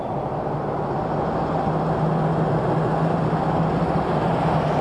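A motor vehicle driving, with a steady hum and road noise that slowly grow louder, then drop away sharply near the end.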